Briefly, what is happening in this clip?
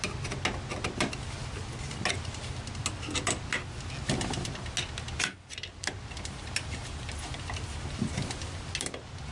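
Screwdriver tightening the top-cover screws of a Rochester Monojet one-barrel carburetor: a run of small, irregular metal-on-metal clicks and ticks, a few sharper than the rest, over a steady low hum.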